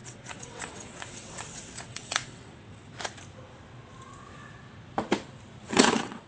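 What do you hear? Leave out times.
Scattered clicks and knocks of hard plastic as a cordless combo power tool's body and its moulded carrying case are handled.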